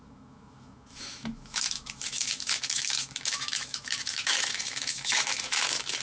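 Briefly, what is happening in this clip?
Foil trading-card pack wrapper being torn open and crinkled by hand.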